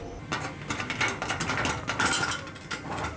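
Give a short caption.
Tin snips cutting Colorbond sheet-steel fascia: a long quick run of sharp metallic snips and clicks as the blades work through the sheet.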